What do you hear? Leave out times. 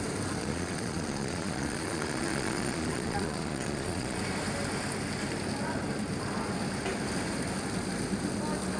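A ferry's engine running steadily underway, a low, even drone mixed with the rush of water along the hull and wind buffeting the microphone.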